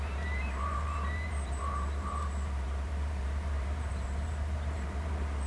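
Steady low electrical hum from the webcam's microphone, with a few faint short bird call notes in the first half and thin high chirps scattered through the rest.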